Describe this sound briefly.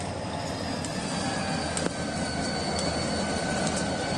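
EMD SD40-2 diesel locomotives rolling slowly past with a steady engine rumble. High, thin wheel squeal slowly wavers up and down in pitch throughout, with scattered clicks from the wheels over the rail.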